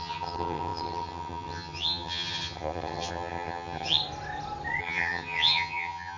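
Songbird chirping: a few short, sharply rising chirps spaced a couple of seconds apart, then a quick flurry of calls near the end. A steady high tone holds underneath.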